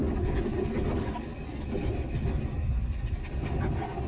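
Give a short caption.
Pivot Switchblade full-suspension mountain bike riding fast down a rough dirt trail, heard from a camera on the rider: a continuous rumble of tyres over dirt and stones with constant rattling of the bike.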